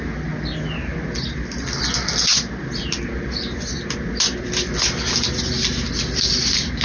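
Small cardboard-and-plastic battery packaging being handled and its wrapper peeled off: light rustling and crinkling, with one sharp click about two seconds in and a few smaller clicks later.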